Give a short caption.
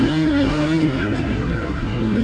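2001 Kawasaki KX250's single-cylinder two-stroke engine ridden along a trail, its revs rising and falling again and again as the throttle is worked.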